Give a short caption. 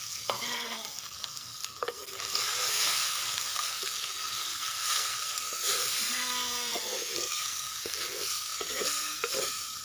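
Fish pieces sizzling as they fry in a clay pot over a wood fire, stirred with a wooden spatula.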